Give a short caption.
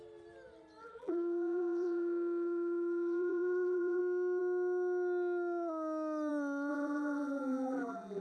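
Gray wolf howling at close range.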